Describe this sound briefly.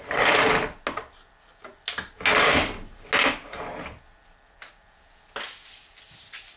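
Wooden bench vise being worked: a run of knocks and sliding, scraping wood-on-wood noises as the jaw is moved and screwed tight on a strip of plastic cutting board.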